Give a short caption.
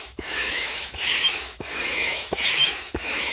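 Large INTEX 68615 hand pump pumping air through a hose into an inflatable turtle pontoon.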